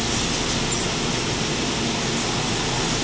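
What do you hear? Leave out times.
Korail 3000-series electric multiple unit running on Seoul Subway Line 3: a steady rumble of wheels and motors, with a few sharp clicks from the track.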